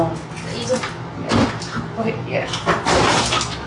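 Two short bumps from a deco mesh wreath being handled and set down, about one and a half seconds apart, the second one longer, under brief speech.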